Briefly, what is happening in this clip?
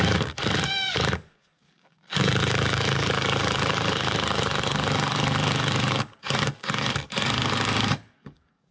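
Cordless drill/driver driving roofing screws through the metal base of a rubber chimney flashing boot into a steel roof panel.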